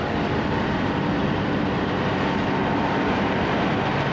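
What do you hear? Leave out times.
Steady heavy diesel machinery running, a dense mechanical rumble with a low hum that grows slightly louder.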